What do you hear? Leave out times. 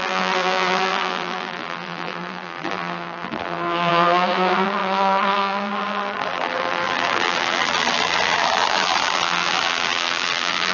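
Le Mans prototype race cars passing at speed on the circuit, the engine note swelling and fading as they go by.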